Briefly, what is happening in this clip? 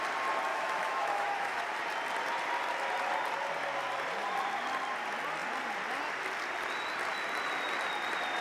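Theatre audience applauding steadily, with scattered shouts and a whistle among the clapping.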